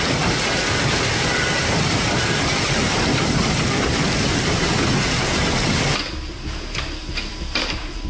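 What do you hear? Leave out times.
Heavy hail and rain pelting parked cars and pavement, a loud steady hiss.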